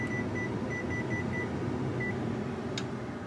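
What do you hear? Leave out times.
Electric range's control-panel beeps as the kitchen timer is set.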